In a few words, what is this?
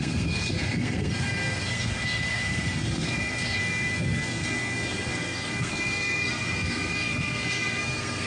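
machinery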